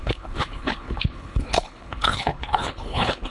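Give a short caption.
Close-miked eating: a quick run of moist crunches and clicks as a mouthful bitten off a long pale stick of food is chewed.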